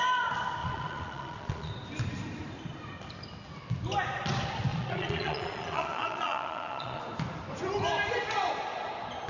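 A volleyball being struck again and again during a serve and rally, a series of sharp hits in a large echoing sports hall, mixed with players' shouted calls.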